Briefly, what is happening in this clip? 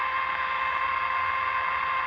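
A Zenith tube radio's speaker giving out a signal generator's steady test tone over hiss while the set is being aligned on the broadcast band.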